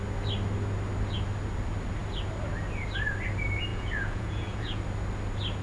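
Small-bird chirping at a European robin's nest while the adult feeds its young. A short, thin, high call repeats about once a second, with a brief burst of twittering about two and a half seconds in, over a steady low hum.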